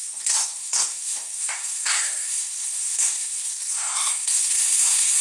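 Steel slotted spatula scraping and tossing noodles in a hot kadhai, with oil sizzling underneath. The strokes come about once a second at first, and the sizzle grows steadier and louder in the last second or so.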